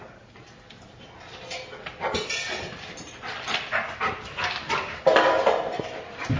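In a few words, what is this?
dog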